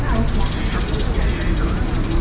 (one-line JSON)
{"title": "Lanzhou Park, Datong Dist., Taipei City - in the Park", "date": "2017-04-09 16:39:00", "description": "in the Park, sound of the birds, Traffic sound, frog sings", "latitude": "25.06", "longitude": "121.52", "altitude": "11", "timezone": "Asia/Taipei"}